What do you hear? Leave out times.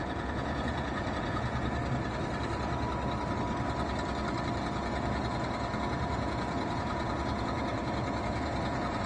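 Bizon ZO40 combine harvester running while standing still, its engine and machinery going at a steady, even speed with a constant whine over the engine note.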